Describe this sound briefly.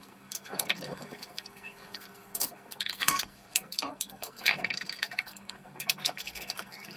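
Scattered clicks and ticks of a screwdriver working the screws of ceiling-fan blade brackets, with small metal screws clinking as they are handled and set down.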